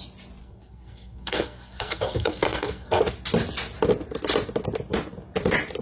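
Dry rice poured from a plastic measuring cup into an empty stainless steel pot in a short rattling rush, then a run of sharp, irregular plastic clicks and knocks as a plastic storage tub is handled and its lid pressed on.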